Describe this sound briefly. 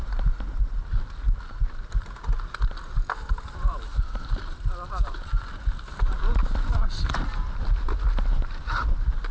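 Mountain bike ridden over a rough forest trail, heard through a handlebar-mounted action camera: a constant low rumble with frequent sharp knocks and rattles as the bike and mount are jolted.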